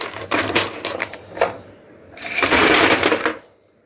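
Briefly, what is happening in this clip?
Ice cubes clattering and clinking as a hand stirs through them in a refrigerator's automatic ice-maker bin.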